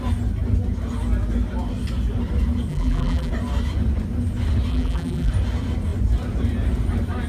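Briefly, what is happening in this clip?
Snowdon Mountain Railway rack steam locomotive pushing its carriage uphill, heard from inside the carriage: a loud, steady low rumble with a faint regular beat from the working engine.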